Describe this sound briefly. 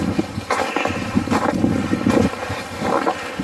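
Footsteps of a person walking, an irregular series of crunching and knocking steps, first over snow and then on the hard floor inside a brick barrack.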